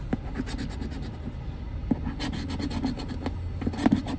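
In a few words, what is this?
scratch-off ticket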